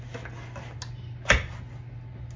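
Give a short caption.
A metal food can and kitchen utensils being handled: scattered light clicks.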